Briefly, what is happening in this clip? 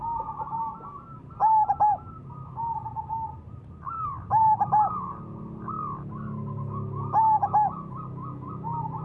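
Zebra dove (perkutut) cooing.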